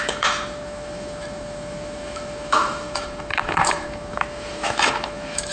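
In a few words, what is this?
water tap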